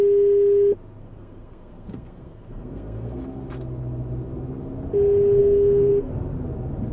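Two loud beeps of one steady tone, each about a second long, a little over five seconds apart, over a car engine that rises as the car pulls away in the second half.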